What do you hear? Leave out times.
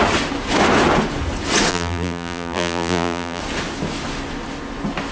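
A vinyl barber cape being shaken and snapped out.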